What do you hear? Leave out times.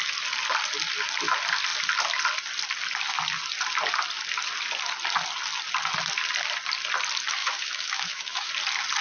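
Fish pieces coated in pickle (achar) masala deep-frying in hot ghee in a pan: a steady sizzling hiss with many small crackles and pops from the oil.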